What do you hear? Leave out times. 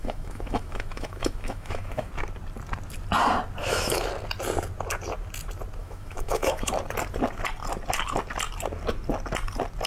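Close-miked chewing and biting of sea snail (conch) meat.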